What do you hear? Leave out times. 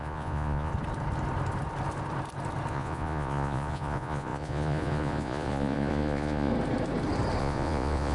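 Fishing boat's engine running steadily.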